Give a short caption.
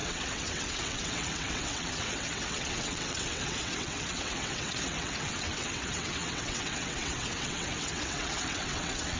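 A heavy shower of small snow pellets falling on a deck, fence and yard: a steady dense hiss of countless tiny impacts that eases slightly over time.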